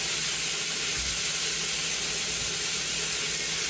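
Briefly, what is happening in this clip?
Chopped lamb and beef sizzling steadily in a non-stick frying pan over a gas burner, with a plastic spatula stirring and scraping.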